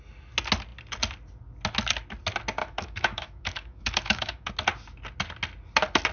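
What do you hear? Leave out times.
Typing on a computer keyboard: quick runs of key clicks in several bursts with short pauses between them.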